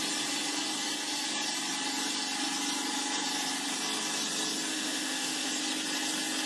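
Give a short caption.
Stone block cutting machine's large circular saw blade wet-cutting through a rough stone block.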